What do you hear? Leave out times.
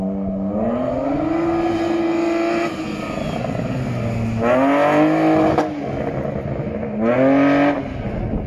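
BMW E36 Compact's 2.8-litre straight-six revving hard under acceleration: two long rising pulls that cut off sharply when the throttle is lifted.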